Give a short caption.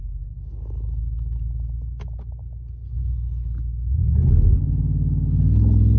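Brabus G800's V8 with its Brabus exhaust, heard from inside the cabin.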